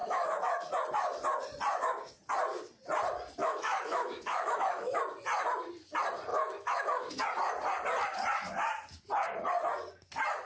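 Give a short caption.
Italian greyhounds barking over and over in a fast, almost unbroken run of barks, excited while chasing in play.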